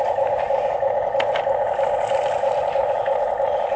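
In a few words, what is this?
toy excavator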